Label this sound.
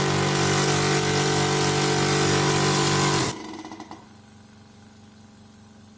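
air compressor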